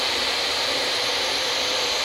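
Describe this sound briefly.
Steady, even hiss of TV-static white noise, without a break.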